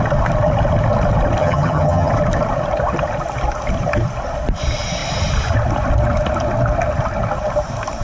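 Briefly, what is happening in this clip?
Underwater sound of scuba breathing.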